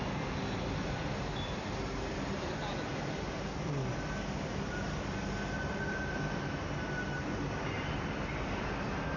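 Steady factory-floor background noise with machinery running.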